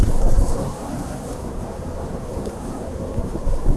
Black Canyon City, Arizona - wind in the thistles
Black Canyon City, Maggie Mine Rd.
"Thistles" were actually dead flowers, dry and rustling in the wind nicely. Distant traffic from I-17 can also be heard about a half a mile away.
AZ, USA, May 2017